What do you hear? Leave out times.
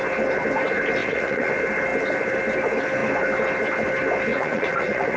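Aquarium sponge filter running on air: a steady hum with continuous bubbling.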